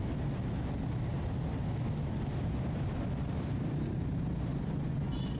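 Steady low rumble of city traffic, with no single vehicle standing out.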